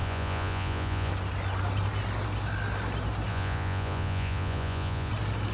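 Tour ship's engine giving a low, steady hum as the ship manoeuvres close in, over a steady hiss of wind and water.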